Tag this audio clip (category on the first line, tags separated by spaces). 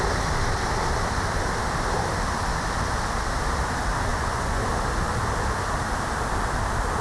Soundscapes > Nature
alice-holt-forest soundscape natural-soundscape raspberry-pi field-recording phenological-recording meadow nature